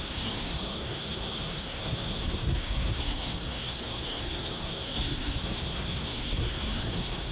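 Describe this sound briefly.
Field insects singing in a steady high-pitched chorus.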